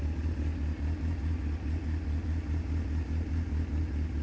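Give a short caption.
Honda CBF600N's inline-four engine idling steadily.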